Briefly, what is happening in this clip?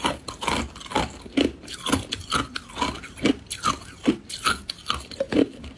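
Frozen matcha ice being bitten and chewed, a dense, continuous run of crisp cracks and crunches.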